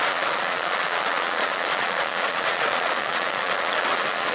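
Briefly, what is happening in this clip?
Floodwater rushing steadily over rocky rapids of a river in spate.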